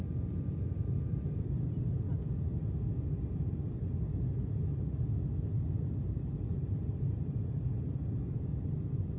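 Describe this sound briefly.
Cabin noise of an Embraer 190 climbing after takeoff: its GE CF34 turbofans and the rushing air make a loud, steady low rumble, heard from inside the cabin over the wing.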